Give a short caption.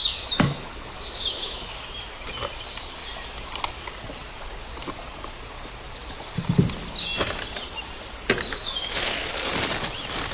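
Kitchen handling sounds: a spatula scraping a glass bowl and a plastic piping bag crinkling as it is squeezed, with high bird chirps in the background.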